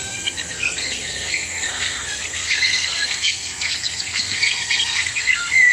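Mixed tropical forest birds chirping and calling in many short notes over a steady high-pitched insect drone, with one louder curved call near the end.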